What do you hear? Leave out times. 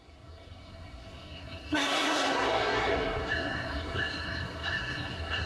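Locomotive air horn of NS #1067, an EMD SD70ACe, blowing the grade-crossing signal: long, long, short, long. The last blast is held. Underneath, the rumble of the approaching diesel locomotives and train grows steadily louder and carries on after the horn stops.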